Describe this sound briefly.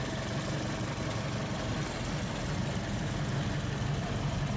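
1926 Ford Model T's original four-cylinder engine idling steadily.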